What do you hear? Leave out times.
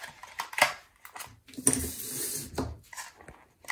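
Blister pack and card backing torn open by hand: irregular crinkling and crackling of plastic and cardboard.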